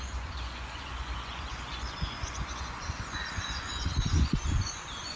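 Outdoor ambience of small birds chirping and singing, over a low wind rumble on the microphone that buffets in a cluster of dull thumps about four seconds in.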